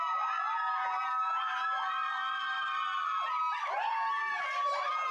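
A small group of women screaming and cheering together in long, high-pitched held shrieks, several voices overlapping.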